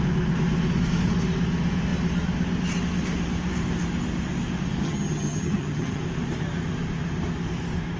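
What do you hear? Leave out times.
Diesel-electric multiple unit (DEMU) coaches rolling past along the platform: a steady rumble of wheels on rail with a low diesel engine hum.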